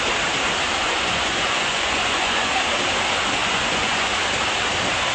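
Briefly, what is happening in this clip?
Steady, unbroken rushing noise, even in level throughout.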